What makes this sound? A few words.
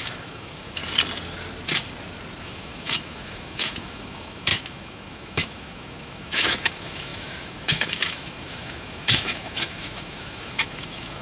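hoe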